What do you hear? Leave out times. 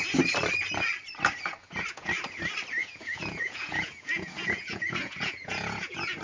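Two pigs calling in their pen while a bucket of feed is brought in: hungry pigs begging at feeding time. Short knocks run through it.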